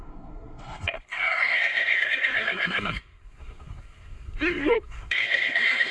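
A horse whinnying twice. The first is a long call with a quavering pitch about a second in. The second starts near the end with a short rising note that goes into another quavering call.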